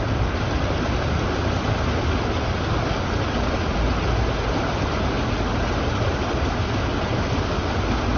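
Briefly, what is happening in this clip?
Snowmelt runoff creek running high, a steady rush of water splashing over rocks in small white-water cascades.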